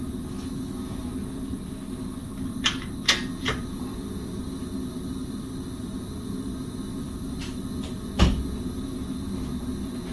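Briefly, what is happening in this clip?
Steady hum in the driving cab of an SGMM Sprinter electric train standing still before departure, with scattered sharp clicks and knocks.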